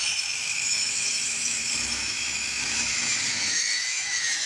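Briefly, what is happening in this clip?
Handheld electric circular saw running and cutting through a wooden board, its motor and blade giving a steady high whine.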